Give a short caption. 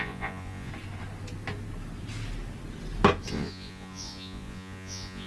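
Garlic cloves and ginger pieces tipped from a plate into a plastic blender jar, clattering.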